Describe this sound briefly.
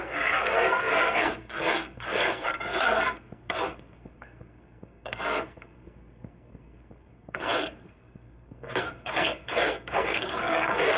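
A spatula scraping and stirring across the bottom of a wok of thickening white sauce.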